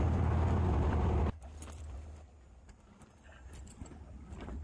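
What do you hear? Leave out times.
A car passing on the road.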